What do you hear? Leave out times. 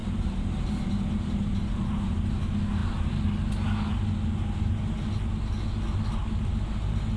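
Optare Olympus double-decker bus running along the road, heard from inside on the upper deck: a steady low engine drone with tyre and road noise and faint rattles.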